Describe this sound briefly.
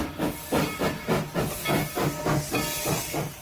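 Narrow-gauge steam locomotive Engine 190 chuffing under way, its exhaust beats coming evenly and gradually quickening, with steam hissing.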